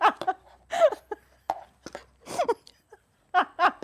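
A woman laughing heartily in rapid ha-ha bursts, breaking off briefly near the middle and then laughing again.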